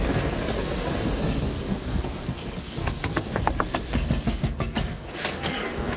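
Heavy rain falling with a deep, steady rumble of thunder in a storm. About three seconds in there is a quick run of sharp taps.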